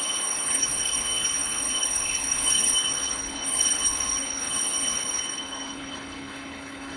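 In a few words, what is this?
tone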